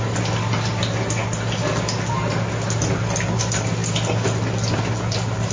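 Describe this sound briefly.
Hot oil sizzling and crackling in many small pops around an egg-topped squash-and-cabbage fritter deep-frying in a pan, over a steady low hum.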